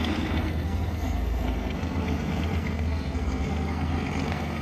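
Heavy multi-axle dump truck's diesel engine running steadily, a deep, even engine sound with no revving.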